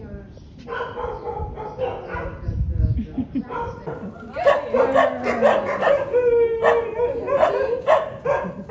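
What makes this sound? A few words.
dog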